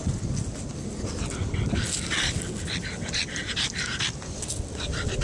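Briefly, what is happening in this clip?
Pug panting close to the microphone of a camera it is carrying, in irregular breathy puffs, over a low rumble and rustle as it moves through leafy grass.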